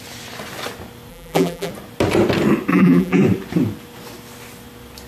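A single sharp knock, then a man clearing his throat in a few short bursts, in a small room.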